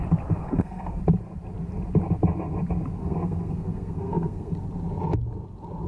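Water sloshing and scattered knocks and taps, heard muffled through a camera submerged in the river, with the highs cut off.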